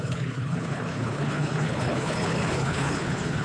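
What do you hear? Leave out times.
Steady low drone of vehicle noise.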